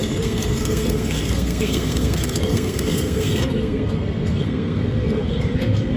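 Stick-welding arc crackling and sputtering as a rod electrode lays a bead on thin steel tubing. It cuts off a little over halfway through, leaving a lower, steady background hiss.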